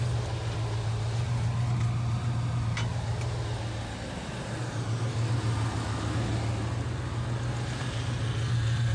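Steady low drone of an idling motor vehicle engine, dipping briefly about halfway through. A short click comes about two and a half seconds in.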